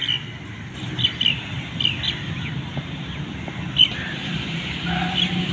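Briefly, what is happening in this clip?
Birds chirping in short, scattered calls throughout, over a steady low background hum.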